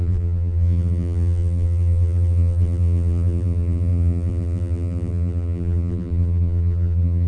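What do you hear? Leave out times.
Car engine and tyre noise heard from inside the moving car's cabin, a steady low drone.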